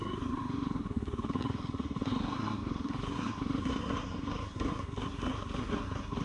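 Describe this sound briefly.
Motorcycle engine running under way through deep snow.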